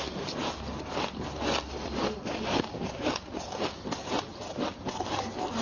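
Freezer frost crunching as it is chewed, close up: a quick, irregular run of crisp crunches several times a second.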